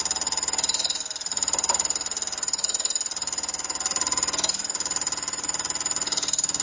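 Bench milling machine running with a boring head, its single-point tool cutting a curved saddle into a metal chimney base casting: a steady high motor and spindle whine with a fast, even flutter, and a few brief patches of harsher cutting noise.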